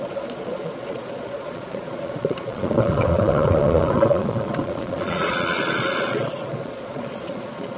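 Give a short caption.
Scuba diver breathing through a regulator, heard underwater.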